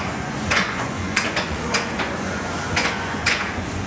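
Air hockey rally on a Dynamo Fire Storm table: the plastic puck and mallets strike each other and the rails in a string of sharp clacks at an uneven pace, about every half second, over a steady low hum.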